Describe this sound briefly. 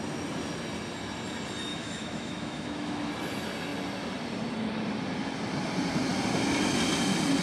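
ÖBB Intercity train hauled by an electric locomotive rolling along the platform: a steady rumble of wheels and coaches with high, gliding squeals from the wheels.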